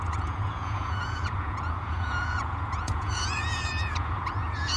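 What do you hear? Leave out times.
Peregrine falcon chick giving repeated high, wavering food-begging cries while being fed, in clusters with short gaps, over a steady low rumble.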